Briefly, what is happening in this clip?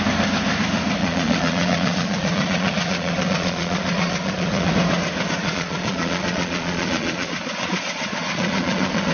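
Indian Railways WDM-3D diesel-electric locomotive's ALCO 16-cylinder engine running as it passes.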